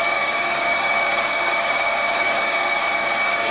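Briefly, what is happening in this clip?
Small metal-turning lathe switched on with a click.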